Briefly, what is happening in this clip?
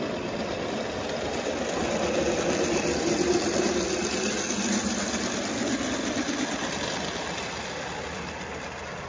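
Small live-steam model locomotive running past with a train of cars.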